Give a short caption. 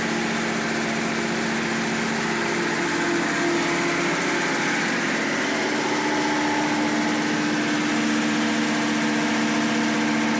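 John Deere 50 kW generator running steadily at constant speed, a loud even engine hum heard inside the spray-foam rig's trailer.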